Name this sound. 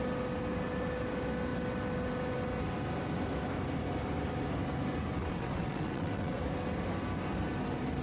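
baler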